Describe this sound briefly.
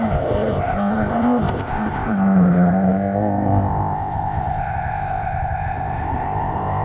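Mazda RX-7 drift car's engine revving hard, its pitch rising and falling constantly, with tyre squeal as the car drifts through the corners.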